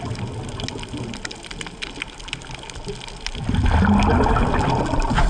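Underwater ambience on a coral reef: a low wash of water noise with scattered sharp clicks, then a louder churning, gurgling rush of water from a little under four seconds in.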